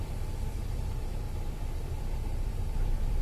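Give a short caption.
A newly fitted heater blend-door actuator motor in a Maruti Suzuki Swift Dzire turning its lever as the temperature setting is changed.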